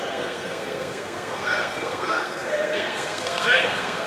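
Indistinct voices echoing in a large indoor sports hall, with several people calling out over a steady murmur and one louder, rising shout near the end.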